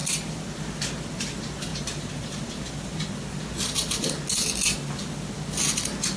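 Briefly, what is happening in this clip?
Small scissors snipping through felt: short, irregular snips in clusters.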